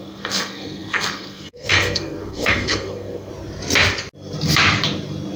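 Kitchen knife knocking on a wooden cutting board as carrots and then a potato are sliced by hand. About a dozen sharp, irregular knocks, louder from about one and a half seconds in.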